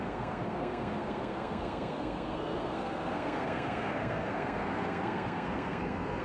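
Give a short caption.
Baltic Sea surf breaking on a sandy beach, a steady wash of waves mixed with wind on the microphone.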